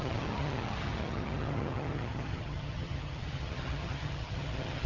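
Steady wind buffeting the microphone, with a heavy low rumble, over the wash of surf breaking against the rocks below. It starts abruptly and holds at one level.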